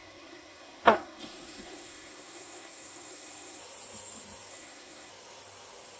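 A sharp click, then a steady high-pitched hiss of gas from a handheld butane tool, easing slightly about four seconds in.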